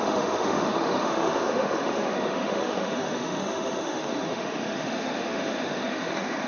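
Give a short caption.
eufy robot vacuum running on a tile floor.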